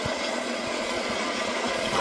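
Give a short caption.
Steam locomotive No. 847, a Maunsell S15 4-6-0, standing at a platform and hissing steadily.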